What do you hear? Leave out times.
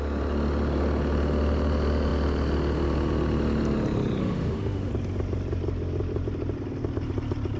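Tandem paramotor trike's engine and propeller running at high power.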